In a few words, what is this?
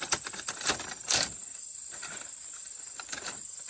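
bamboo knocks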